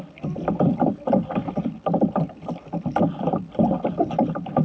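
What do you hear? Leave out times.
Kayak paddling on choppy water: the paddle blades dip and splash while small waves slap irregularly against the hull.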